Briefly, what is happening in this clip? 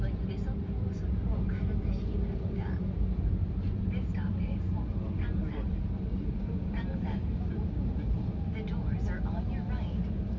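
Seoul Line 2 subway train running, heard from inside the car: a steady low rumble of wheels and running gear with frequent light clicks and ticks, and a faint whine that slowly falls in pitch.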